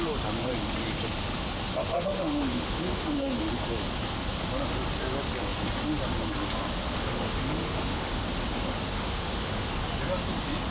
淡水區, New Taipei City, Taiwan - in the woods
motorcycle, Traffic Sound, MRT trains through, Bicycle sound, In the next MRT track
Zoom H2n MS+XY +Spatial Audio